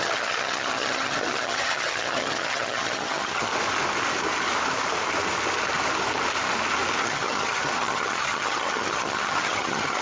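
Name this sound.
fountain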